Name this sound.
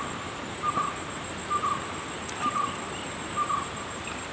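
insects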